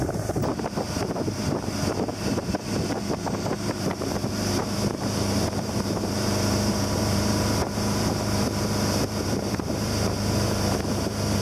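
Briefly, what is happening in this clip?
Tow boat's engine running steadily at speed, a constant low hum, with water rushing past the hull and wind buffeting the microphone.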